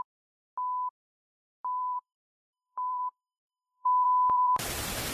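Film-leader countdown beep effect: a short, high, pure-tone beep about once a second, four times, then a longer, louder beep with a click in it, followed by about a second of loud static hiss that cuts off suddenly.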